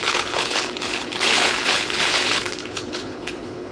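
Packaging around a hair bundle crinkling and rustling as it is handled and opened, dying down about three seconds in.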